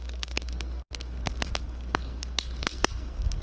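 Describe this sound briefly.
Split-wood campfire crackling, with frequent irregular sharp snaps and pops over a steady low rumble.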